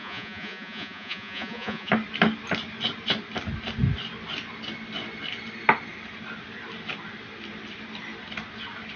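Knife scraping the large scales off a parrotfish on a wooden cutting board: a quick run of scraping clicks for a few seconds, then one sharp knock about five and a half seconds in and a few sparser scrapes, over a steady low hum.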